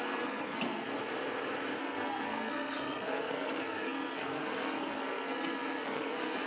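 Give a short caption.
Metal lathe running while it turns a nylon blank.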